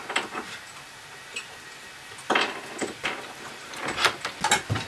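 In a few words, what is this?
dishes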